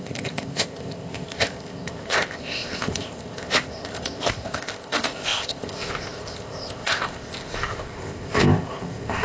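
Scattered sharp clicks and knocks from handling a rolled rubber truck-bed mat as its plastic strap is cut, with one loud clunk near the end as the pickup's tailgate handle is worked.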